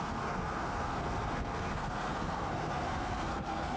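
Steady road and wind noise of a vehicle travelling at highway speed, heard from inside the vehicle.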